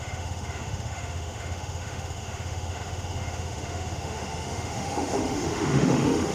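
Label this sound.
train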